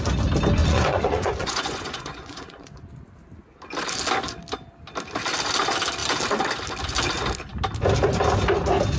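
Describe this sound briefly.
Sea Tiger anchor windlass motor running as it hauls anchor chain up out of the chain locker, the links rattling as they are pulled through.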